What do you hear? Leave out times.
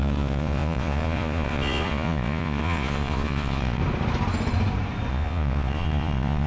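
Busy city street traffic: a steady rumble of engines, with several short horn toots and the voices of passers-by.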